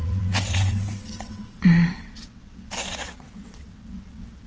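A red plastic spoon scooping dry sodium chloride crystals out of a plastic jar, three short gritty scrapes about a second apart as salt is added to a glass on a scale.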